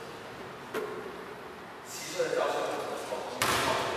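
A ball being juggled, striking the body and feet in a reverberant tiled hall: a sharp knock about a second in, then a louder thump near the end.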